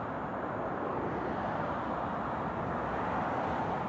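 Steady highway traffic noise: a dense, even rush of vehicles and tyres on the road.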